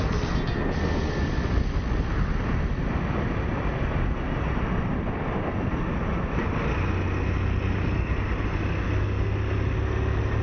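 Motorcycle running at road speed, its engine hum under steady wind rumble on the microphone.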